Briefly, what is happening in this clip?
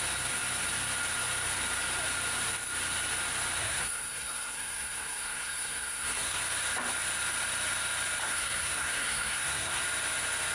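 Large vertical band saw running with a steady high whine as wooden slabs are ripped through the blade.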